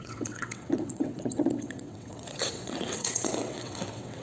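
Crisp golgappa (pani puri) shells crunching as they are bitten and chewed: a run of short, irregular crunches.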